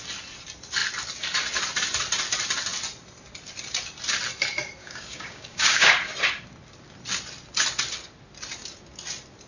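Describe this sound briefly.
Thin metal leaf crinkling and rustling as it is pressed and rubbed down by hand onto tacky adhesive, in irregular crackly bursts with short pauses between them.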